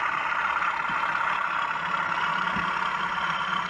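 OO gauge model freight train running past, its wagons rolling steadily over the track, with the steady engine drone of a DCC sound-fitted diesel locomotive.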